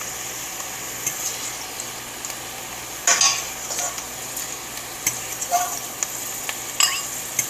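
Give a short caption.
A utensil scraping and clinking against a ceramic bowl as food is scraped out into a stainless steel pan, in irregular taps.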